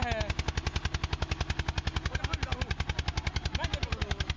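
Eicher 241's single-cylinder diesel engine running hard under heavy load as the tractor drags two disc harrows, a steady, loud beat of about eleven firing strokes a second.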